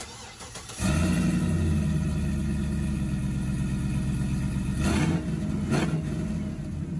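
Chevrolet Trailblazer SS's 6.0-litre LS2 V8 starting up, catching about a second in and then running loud and steady, with two short blips of the throttle a little past the middle before it settles to idle.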